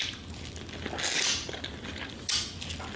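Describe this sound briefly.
Bites into boiled corn on the cob with chewing.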